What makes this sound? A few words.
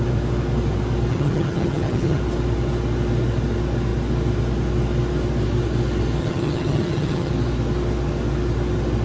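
vacuum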